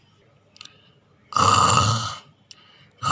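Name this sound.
snoring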